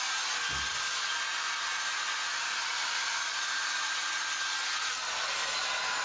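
Small handheld hair dryer running steadily: a constant rush of blown air with a faint steady whine.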